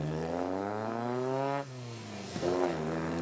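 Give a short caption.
Classic rally cars' engines accelerating hard.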